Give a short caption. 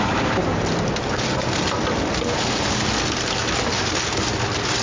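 Battered chicken feet deep-frying in a large wok of hot oil: a loud, steady sizzle and crackle.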